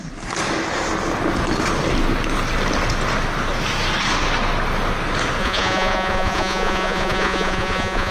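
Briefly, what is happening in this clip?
Ice hockey play in a rink: skate blades scraping the ice and sticks and puck clacking over a steady rink hum.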